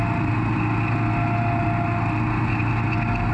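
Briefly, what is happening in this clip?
Snapper Pro SS100 36-inch stand-on mower running steadily while mowing grass: a constant engine drone with a steady high whine over it.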